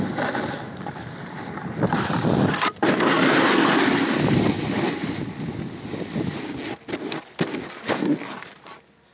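Snowboard sliding and scraping over packed, tracked snow, with wind rushing over the phone's microphone, loudest about three and a half seconds in. A few sharp knocks come near the end, and the rushing dies away just before the end.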